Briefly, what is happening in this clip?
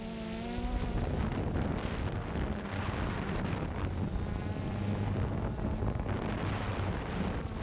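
DJI Phantom 2 quadcopter's motors and propellers whirring, heard from the camera on board, with wind rushing over the microphone.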